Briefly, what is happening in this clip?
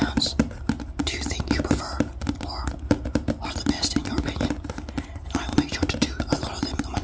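Close-microphone ASMR sounds.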